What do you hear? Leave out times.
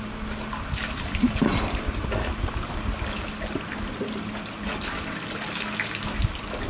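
Water trickling and splashing as African elephants drink, trunks dipping into the water and lifting it out.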